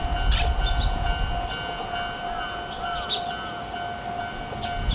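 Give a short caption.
Japanese level-crossing alarm ringing with a fast, even ding, over low rumbles that swell and fade several times.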